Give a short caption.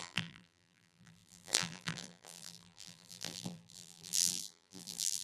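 Handling noise: a series of sharp clicks and short scraping rustles as hands move wires and a small circuit board close to the microphone.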